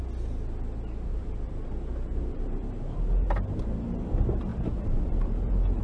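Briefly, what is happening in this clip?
Dash-cam recording of a car's engine and road noise from inside the cabin, a steady low rumble with a faint hum.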